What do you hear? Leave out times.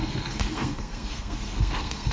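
2018 Panini Phoenix football cards being handled and flipped through by hand: soft rustling and light taps of card against card.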